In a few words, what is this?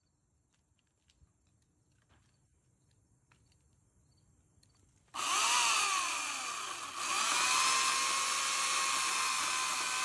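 chainsaw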